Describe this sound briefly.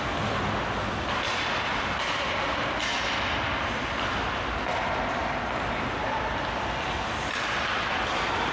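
Ice hockey play: skate blades scraping and sticks and pucks knocking on the ice and boards, with players' shouts.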